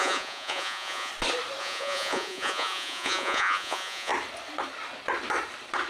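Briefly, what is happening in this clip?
A steel spoon stirring and scraping spiced masala frying in oil in a kadhai.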